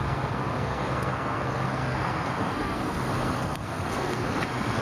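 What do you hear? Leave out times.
Steady road traffic noise, with a few short handling knocks and a couple of brief engine hums from passing vehicles.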